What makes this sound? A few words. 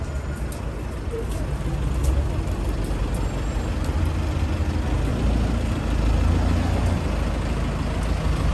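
road traffic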